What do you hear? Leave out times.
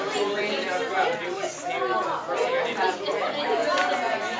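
Many voices talking at once: students' chatter, with no single clear speaker.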